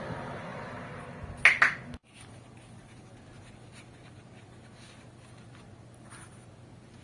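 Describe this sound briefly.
Irregular clicks, taps and rubbing of hard plastic as a white LED ceiling light fixture is handled.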